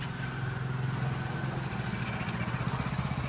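Motorcycle engine running close by as the motorcycle rides past, loud and steady, swelling to its loudest in the middle.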